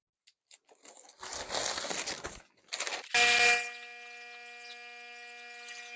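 A balloon being inflated: a rustle of the balloon being handled, a short loud blast of air about three seconds in, then a quiet steady hum with a clear pitch that lasts about four seconds while it fills.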